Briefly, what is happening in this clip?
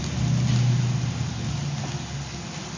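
Small onions, green chillies and spices sizzling steadily as they fry in oil in a nonstick kadai, with a steel spoon stirring and scraping the pan in a few light clicks.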